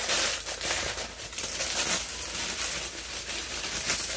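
Saltine crackers being crushed by hand inside their plastic sleeve: the wrapper crinkles and the crackers crunch in an irregular run of small cracks.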